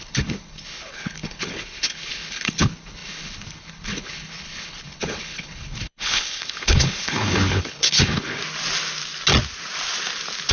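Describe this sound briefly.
A short-handled hoe chopping and scraping into dry, leafy soil, loosening the earth around the base of a plant.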